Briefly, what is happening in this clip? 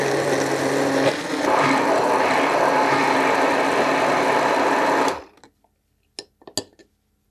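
Hand-held stick blender running in a glass beaker, crushing ice into a milk, banana and coffee drink until the ice is gone.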